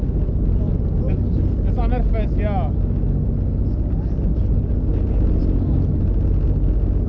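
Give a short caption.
A motorboat's engine running steadily.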